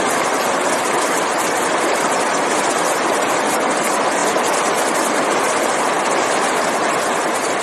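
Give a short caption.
Mountain stream rushing over boulders: a steady, even rush of water with no breaks.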